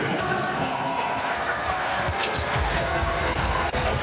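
Arena crowd noise on an NBA game broadcast, with a basketball being dribbled on the hardwood court; the low end of the crowd noise grows heavier about three seconds in.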